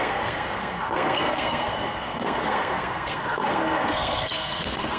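Tennis balls struck hard by a racket and bouncing on an indoor hard court: sharp pops roughly every second or so, each followed by a short echo in the hall, with voices in the background.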